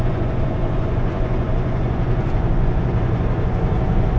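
Kenworth W900L semi-truck's diesel engine running, a steady low drone with road and cab noise around it.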